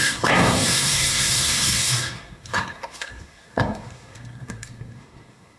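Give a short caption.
LEGO Mindstorms EV3 robot's electric motors whining as it drives and works its attachment.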